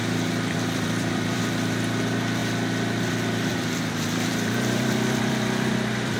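Small outboard motor running steadily, the kind on a coaching launch pacing a rowing shell, over a broad hiss of wind and water. About five seconds in, its note dips a little and gets slightly louder.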